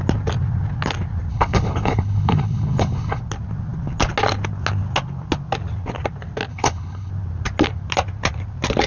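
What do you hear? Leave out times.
Pieces being pressed by hand out of a die-cut card sheet for a 3D paper puzzle model: a long irregular run of sharp cracks and snaps as the card tabs break free.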